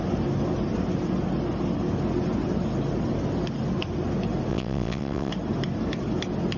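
Light metallic taps and clicks, about a dozen from about three and a half seconds in, as a screwdriver and hammer work at the jammed gearbox of a handwheel butterfly valve, over a steady low machinery hum.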